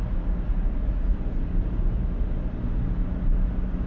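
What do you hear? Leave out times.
Steady highway driving noise of a car at speed, mostly deep road and tyre rumble.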